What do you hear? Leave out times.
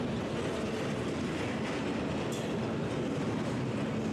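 Freight train rolling steadily past, its cars' wheels clacking over the rail joints.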